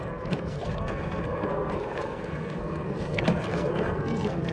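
Steady wind rumble on the microphone and water lapping against a kayak hull, with scattered small clicks.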